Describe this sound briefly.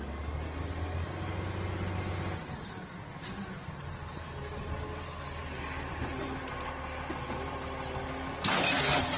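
Side-loading garbage truck's diesel engine running as it drives up and pulls in beside the bins, growing louder as it nears.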